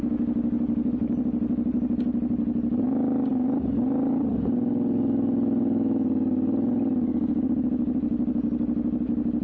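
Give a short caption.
CFMOTO 450SR parallel-twin engine and exhaust heard close up while riding at city speed.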